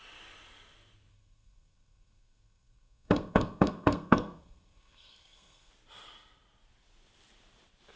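A rapid burst of about six loud knocks, a second and a half past the three-second mark, each ringing briefly in a small room.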